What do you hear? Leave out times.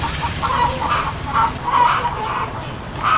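Chickens clucking over and over.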